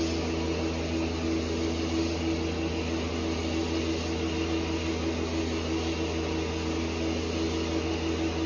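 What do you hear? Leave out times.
Hot-water carpet extraction machine running steadily as the cleaning wand passes over carpet: a constant motor drone under the hiss of suction at the wand.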